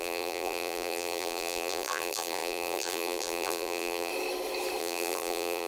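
A few sharp plastic clicks and taps, the first the loudest, as gloved hands handle a Samsung dryer's plastic front bulkhead and its drum support rollers, over a steady background hum.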